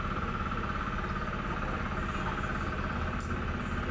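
Insect chirring: a steady, fast-pulsing high trill that runs on without a break, over a low steady hum, with a few faint clicks.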